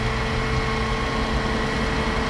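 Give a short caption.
Aerial ladder fire truck's engine running steadily, a constant even hum.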